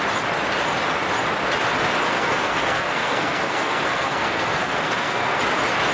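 Card-coded straw-mat loom running, its gears, linkages and shuttle mechanism giving a fast, continuous mechanical clatter.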